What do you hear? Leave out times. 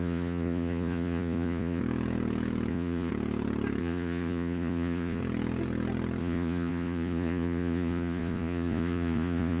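Snowmobile engine running steadily under way close to the microphone, towing a sled at a fairly even speed.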